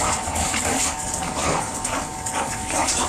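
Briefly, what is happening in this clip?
Pit bull-type dogs whimpering and whining in many short cries, with a few light taps, as a male courts a female who is receptive for mating. A faint steady two-note hum runs underneath.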